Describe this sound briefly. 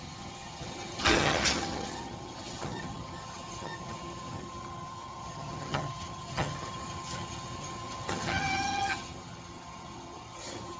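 Electric Mack LR New Way side-loader garbage truck working.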